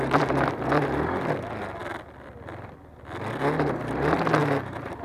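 Motorcycle engine revving in two bursts on an off-road climb. The first burst is at the start and the second about three and a half seconds in, each rising and falling in pitch, with a quieter dip between them.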